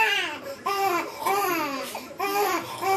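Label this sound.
baby cry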